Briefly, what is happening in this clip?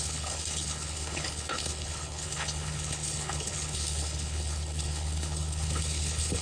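Pork back ribs sizzling steadily on a gas grill, with scattered sharp pops from the cooking meat.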